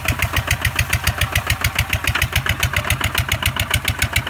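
Two-wheel walking tractor's single-cylinder diesel engine running under load as it pulls a plough through wet mud, with a steady, rapid chugging beat.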